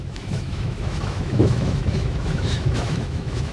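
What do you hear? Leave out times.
In-cabin rumble of a Maruti Suzuki Baleno rolling slowly over a rough dirt track.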